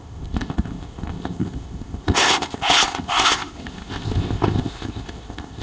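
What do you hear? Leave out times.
Airsoft electric guns firing short full-auto bursts.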